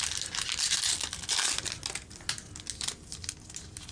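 Shiny foil trading-card pack wrapper being torn open and crinkled by hand. The loudest rip comes about one and a half seconds in, followed by softer, scattered crinkles.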